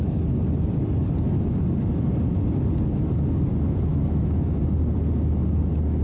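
Jet airliner's engines and airflow heard inside the passenger cabin during the climb after takeoff: a steady rushing noise over a constant low hum.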